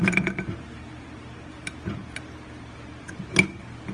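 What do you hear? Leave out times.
Plastic end cap of a Daikin ceiling-cassette DC fan motor being prised off with a screwdriver.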